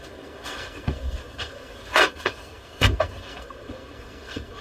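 Two sharp knocks about a second apart, each followed quickly by a lighter click.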